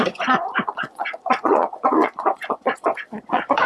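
Icelandic chickens clucking in a quick run of short calls, several a second, typical of the rooster's food call to his hens.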